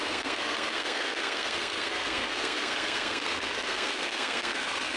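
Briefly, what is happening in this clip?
Steady hiss of rain falling on forest foliage, with scattered small drip ticks. A few faint short bird calls come through.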